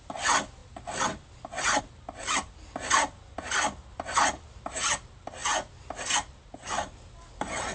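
A hand tool scraping along a wooden paddle handle in steady, even strokes, about three every two seconds, shaving the wood down to shape.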